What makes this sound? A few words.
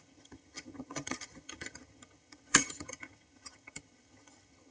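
popsicle sticks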